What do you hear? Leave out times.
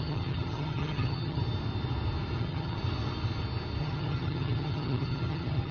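Steady low background rumble, even throughout, with no distinct events.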